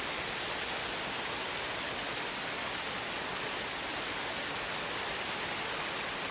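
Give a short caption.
Steady, even rushing of a waterfall.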